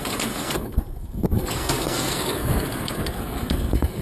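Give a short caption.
Heavy rain and hail hitting a Honda Odyssey minivan's windshield and body as it drives through a storm, a dense hiss with many sharp irregular hits over road noise.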